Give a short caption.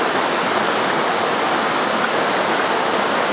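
Steady, even rushing noise of outdoor ambience.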